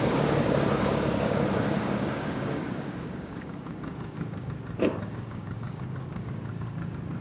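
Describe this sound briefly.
Steam locomotive 643 hissing loudly with steam as it moves off.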